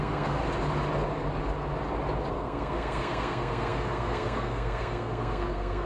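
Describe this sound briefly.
Subway train running along the track, heard from inside the front car: a steady rumble and motor hum with wheels clicking over rail joints.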